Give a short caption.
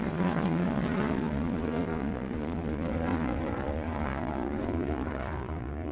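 Fighter jet flying past overhead.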